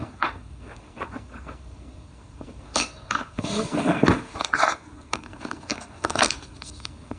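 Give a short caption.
Plastic Lego base plates being handled: scattered clicks and knocks with short bursts of rustling.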